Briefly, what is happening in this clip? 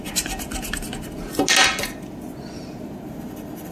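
Pencil scratching and shading on paper in short faint strokes.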